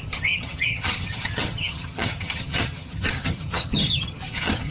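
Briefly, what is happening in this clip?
Pizza dough being kneaded by hand on a countertop: soft taps and rubbing of dough and rubber gloves against the counter.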